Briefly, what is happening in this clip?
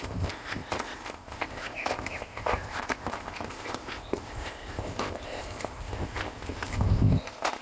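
Hooves of a small group of Zwartbles sheep clicking on a tarmac lane as they walk along, in many quick irregular ticks.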